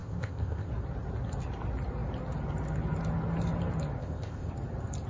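A cat chewing and lapping wet food from a plate: faint, scattered small clicks and smacks over a steady low background rumble, with a brief low hum near the middle.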